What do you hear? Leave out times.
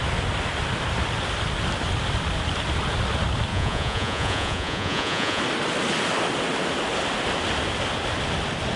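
Waves breaking and washing over a flat, rocky shore, surging and easing, with wind rumbling on the microphone.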